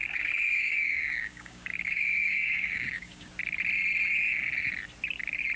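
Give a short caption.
Western grebes calling.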